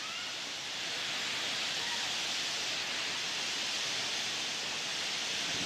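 Torrential rain and strong gusting wind of a severe thunderstorm, a loud, steady rush of noise.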